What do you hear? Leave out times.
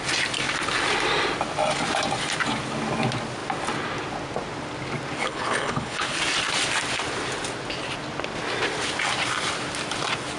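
Scattered faint clicks, scrapes and wet knocks of a metal gripping tool on a rusty iron cowbell as it is turned over in a tray of vinegar.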